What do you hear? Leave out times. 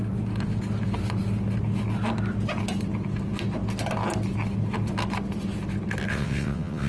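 Hands working a rubber protective boot over the ignition coil's wire connections on a scooter: soft rubbing and scraping with scattered small clicks. A steady low hum runs underneath.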